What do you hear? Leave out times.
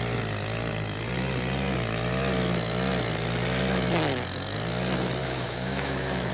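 Two-stroke petrol strimmer (brush cutter) cutting long grass, its engine revving up and down as the head swings, with a few brief drops in revs.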